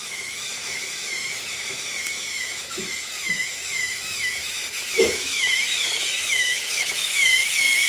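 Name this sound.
electric motor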